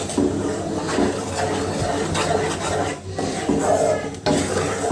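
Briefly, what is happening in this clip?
Wooden spatula stirring a thin tomato-cream gravy in a non-stick pan, scraping across the pan's bottom in uneven strokes.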